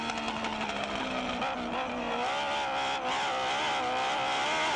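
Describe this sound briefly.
Dwarf race car's engine at racing speed, heard from onboard the car.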